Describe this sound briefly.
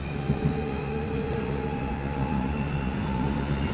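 Amsterdam metro train accelerating away from a station, heard from inside the carriage: the traction motors' whine rises slowly in pitch over steady running noise.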